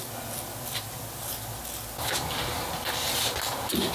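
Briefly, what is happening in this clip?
Close-up food-prep handling on a wooden board: a spatula scraping sauce across a soft burger bun and hands moving the buns, giving soft scrapes and scattered light taps and knocks.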